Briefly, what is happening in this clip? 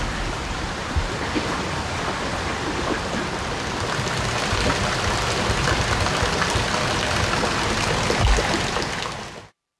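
Hot spring water flowing and splashing in a steady rush.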